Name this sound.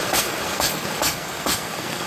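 clicks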